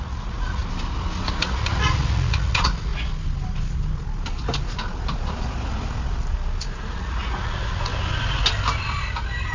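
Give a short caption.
Roosters crowing several times.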